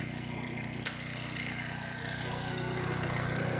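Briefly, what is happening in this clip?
Portable gasoline generator running steadily while powering a deep-well pump.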